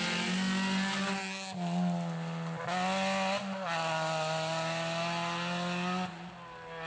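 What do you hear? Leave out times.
Rally cars driven hard along a wet gravel stage, their engines revving up and falling back through gear changes and lifts as they pass one after another.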